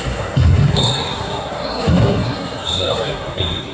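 Table tennis rally ending: a plastic ball knocking off the bats and the table, with two heavier thumps about half a second and two seconds in. Thin high squeaks run through the middle, over the murmur of voices in the hall.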